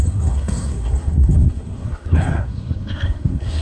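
Siberian husky in a harness moving about on concrete: scattered light taps and a few short breaths, over a low rumble.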